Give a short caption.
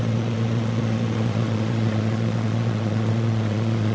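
Piper light aircraft's piston engine and propeller heard from inside the cockpit on final approach: a steady, even drone over rushing airflow, with no change in power.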